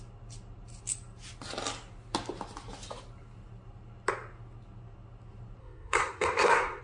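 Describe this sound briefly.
Irregular clicks and clanks of metal parts and hand tools being handled during assembly.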